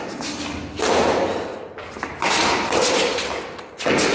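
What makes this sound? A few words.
badminton racket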